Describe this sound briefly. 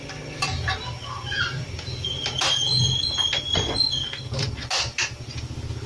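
Scattered sharp clicks and knocks from multimeter probes and leads being handled on a TV circuit board.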